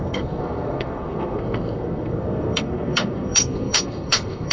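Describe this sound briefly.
Hammer blows on a steel drift, driving the old bushing's metal shell out of a rusty suspension arm eye.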